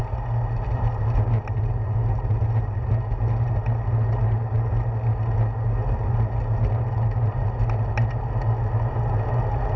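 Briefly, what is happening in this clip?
Steady rumble of wind and road vibration picked up by a handlebar-mounted GoPro Hero 4 on a bicycle rolling along a paved path, heaviest in the low end.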